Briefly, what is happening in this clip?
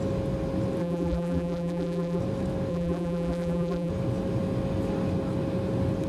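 Embraer 190's GE CF34-10E turbofan engines heard from inside the cabin, running at a steady idle: a constant whine over a low hum with no change in pitch.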